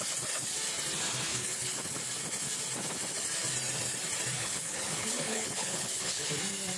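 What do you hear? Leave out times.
Gas welding torch flame hissing steadily while aluminium filler rod is melted into a motorcycle crankcase.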